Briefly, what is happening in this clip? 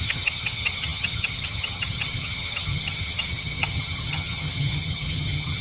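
Night chorus of crickets and other insects trilling steadily at several high pitches.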